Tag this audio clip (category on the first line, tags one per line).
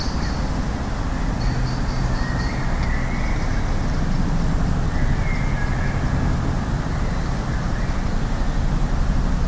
Soundscapes > Nature
Dendrophone
alice-holt-forest
nature
artistic-intervention
data-to-sound
modified-soundscape
raspberry-pi
natural-soundscape
sound-installation
soundscape
weather-data
field-recording